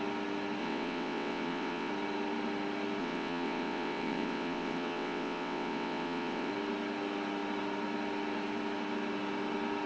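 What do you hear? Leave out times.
Optimum D180x300 mini lathe running at a steady speed, its motor and drive gearing giving a constant whine of several fixed tones while the tool turns a taper on the spinning workpiece.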